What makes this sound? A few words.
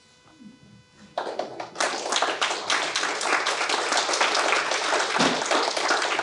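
audience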